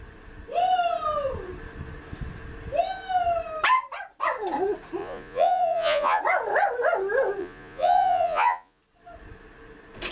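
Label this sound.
dog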